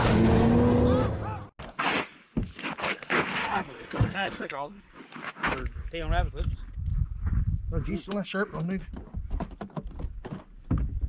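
A snowmobile engine running steadily with wind noise. It stops suddenly about a second in, leaving faint, distant voices of men talking and small knocks.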